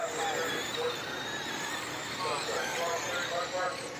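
A pack of 12T Mud Boss RC dirt modified cars racing, their electric motors and drivetrains giving a steady, high-pitched whine that wavers slightly. Background voices are mixed in.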